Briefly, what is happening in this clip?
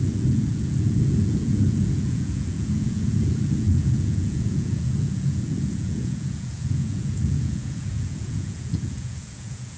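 A long roll of thunder over rain.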